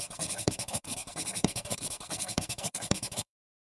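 Pen scratching across paper in quick, short strokes as a handwritten title is written out, stopping abruptly about three and a half seconds in.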